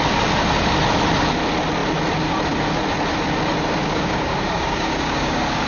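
Heavy fire-engine motor running steadily at the scene, a loud even drone with a thin steady whine over it.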